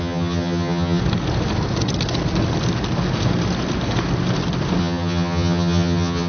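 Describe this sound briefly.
Automatic car wash heard from inside the car's cabin: spinning cloth brushes and water scrubbing and rushing over the windows and body, with a steady low hum underneath.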